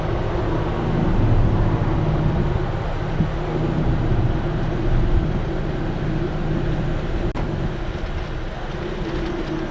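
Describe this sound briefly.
Car engine idling with a steady low hum, heard from inside the cabin.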